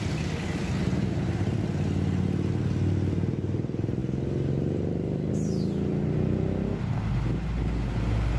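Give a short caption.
Hino FM 260 dump trucks' six-cylinder diesel engines running loudly as the heavy trucks pass close at low speed, with motorcycle engines passing among them.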